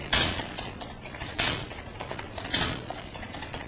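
Typing on a computer keyboard: a run of light key clicks, with three louder key strikes about a second and a quarter apart.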